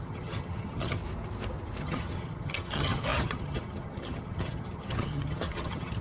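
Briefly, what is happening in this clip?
A knife cutting along the bones of a rack of smoked ribs on aluminium foil. The foil crinkles.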